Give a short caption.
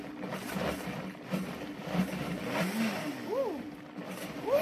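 Countertop blender running steadily, blending a creamy cashew ranch dressing after fresh herbs have been added.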